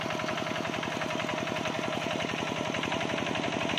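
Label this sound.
tractor engine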